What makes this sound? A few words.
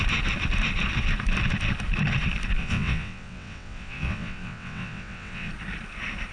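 camera handling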